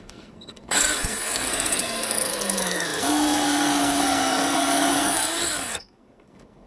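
Power drill boring a pilot hole into a door jamb: the motor starts suddenly about a second in, runs steadily with its pitch dipping and then holding, and stops about six seconds in.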